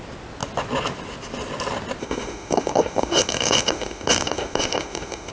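A run of sharp clicks and scratching sounds close to the microphone, sparse at first and then coming in quick clusters for the last few seconds.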